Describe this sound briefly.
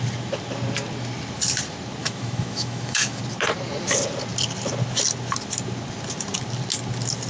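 Paper being handled at close range: irregular small crackles and taps as the folded, taped paper model is pressed and turned in the hands.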